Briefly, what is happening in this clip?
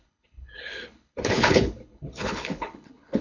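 A cardboard box being picked up and handled on a desk: a few short scraping, rustling noises with gaps between them.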